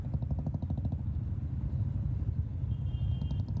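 Royal Enfield Bullet single-cylinder motorcycle engine running close by, with a loud, low, evenly pulsing exhaust beat. A short high-pitched tone sounds briefly about three seconds in.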